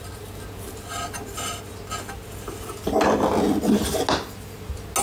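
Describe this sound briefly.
Light metallic clicks and scrapes, with some fabric rustle, as a knit binding strip is pushed through a stainless-steel Nippo NB-4A binder attachment with a thin metal tool.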